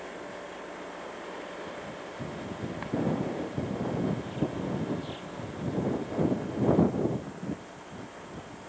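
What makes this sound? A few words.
wind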